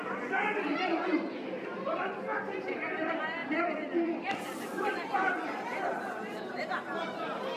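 Crowd of people talking over one another, a dense babble of many voices with no single clear speaker. A brief hiss-like noise cuts in about halfway through.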